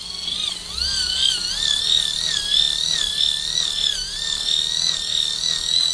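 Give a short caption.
Small microwave turntable synchronous motor spun fast by a hand crank on its shaft, driven as a generator.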